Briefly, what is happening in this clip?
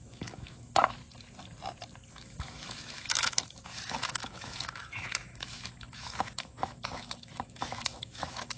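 Two cats chewing and crunching dry kibble soaked in cat milk close to the microphone, in quick, irregular crunches.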